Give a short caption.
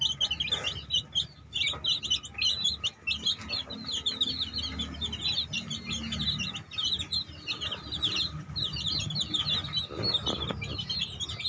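A flock of week-old native chicks peeping constantly: many short, high chirps overlapping without a break.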